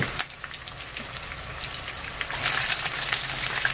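Battered shrimp tempura deep-frying in hot oil: a steady sizzle full of small crackles, with a brief clack right at the start. The crackling grows livelier about halfway through as the drizzled batter fries into crisp fringes.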